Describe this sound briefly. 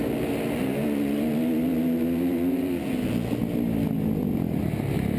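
Motocross dirt bike engines racing, heard from a helmet camera: the rider's own engine is run hard, its pitch climbing and dropping again and again as the throttle is opened and shut, among other bikes close by.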